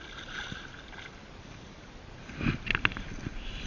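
Water sloshing and lapping around a float tube being finned along, with a louder burst of splashing and knocking about two and a half seconds in.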